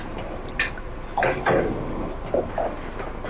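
Scattered small rustles, taps and knocks of people stirring and shifting in their seats in a room, with a louder scrape about one and a half seconds in.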